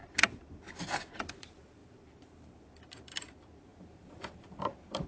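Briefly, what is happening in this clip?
Close-up clicks, taps and scrapes of plastic being handled as a braided USB cable is pressed into the cable clips of a mechanical keyboard's plastic bottom case.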